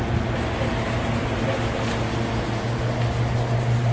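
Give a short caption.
Wacker Neuson light tower generator running at a steady speed: a constant engine hum with no change in pitch, and a few faint clicks.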